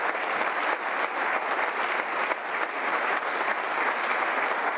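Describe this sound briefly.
Sustained applause from a seated audience of a few dozen people, many hands clapping at once, steady and unbroken.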